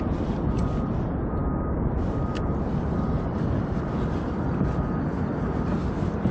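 Small boat's motor running steadily at trolling speed: a low, even rumble, with a faint high tone coming and going about once a second.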